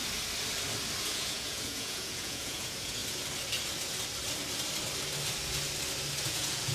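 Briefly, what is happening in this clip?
Märklin 3021 H0 model V200 diesel locomotive running on test after repair, pulling coaches over the track.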